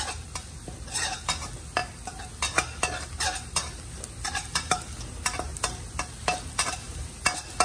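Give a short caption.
Metal spatula scraping and tapping against a wok in quick, irregular strokes as minced garlic, ginger, shallot and dried chilies sizzle in hot oil, being sautéed until browned.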